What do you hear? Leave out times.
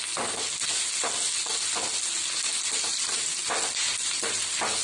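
Sliced onion sizzling as it light-fries in oil in a kadai, with a spatula stirring and scraping through it in repeated strokes.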